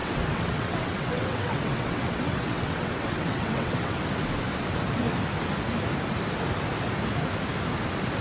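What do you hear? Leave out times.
Steady rush of flowing water, an even hiss that does not change in level.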